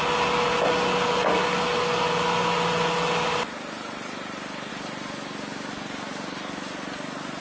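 A loud steady mechanical noise with a constant hum and two sharp clicks, cut off abruptly a little under three and a half seconds in. After it comes the quieter, steady running of the small motor of a ride-on miniature CAT-badged crawler bulldozer as it moves over snow.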